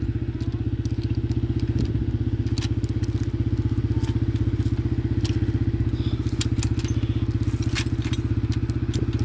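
ATV engine idling steadily, with scattered light clinks and scrapes of a steel chain and grab hook being handled.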